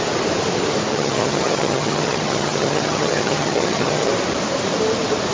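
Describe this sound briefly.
The Pamba river in heavy flood: a steady rush of fast, churning floodwater.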